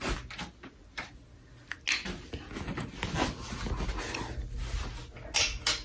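Handling noise from a phone camera held close to the microphone: scattered clicks and knocks with rustling, the sharpest click about one and a half seconds in and two more close together near the end.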